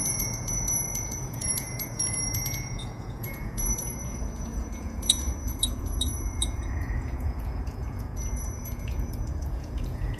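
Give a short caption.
Wind chimes ringing irregularly: short, high metal tones at several different pitches, struck one after another, over a low steady rumble.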